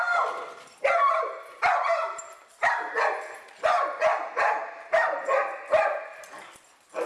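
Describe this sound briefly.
Dog barking in play, in quick runs of short barks with pauses between.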